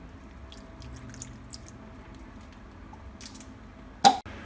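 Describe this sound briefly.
A hand squishing and stirring wet, sticky slime mix of clear glue and water with blue colouring in a glass bowl, just after the activator has gone in and the slime is starting to bind: soft wet squelches with small scattered clicks.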